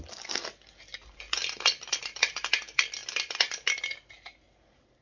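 A Funko Soda collectible can being handled and tipped open, with a quick run of rattling and clinking clicks as its contents knock about inside. The clicks stop about four and a half seconds in.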